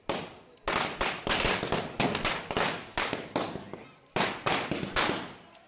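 Firecrackers bursting: a single bang about half a second in, then a dense, rapid run of sharp cracks for about four and a half seconds that stops just before the end.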